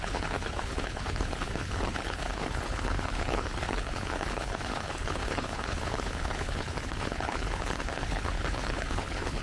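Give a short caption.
Steady rain falling, a dense wash of small drop hits.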